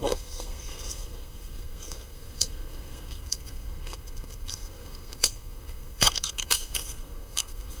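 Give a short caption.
Handling noise on a rifle-mounted Pulsar Thermion thermal scope: scattered sharp clicks and ticks.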